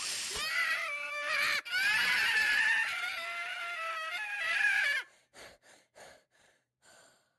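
A voice screaming loudly and harshly for about five seconds, with a brief break about one and a half seconds in, then several short breathy bursts.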